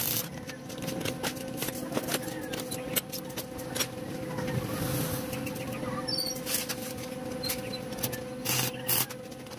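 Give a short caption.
Steel rods and hand tools clinking and scraping on a concrete floor in scattered short knocks and clicks, over a steady background hum.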